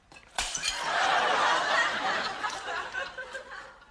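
A china plate smashing on a hard floor about half a second in, followed by a studio audience laughing, the laughter fading near the end.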